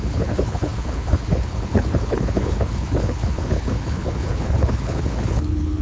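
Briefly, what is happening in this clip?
Wind buffeting the microphone on a small fishing boat, a loud irregular rumble.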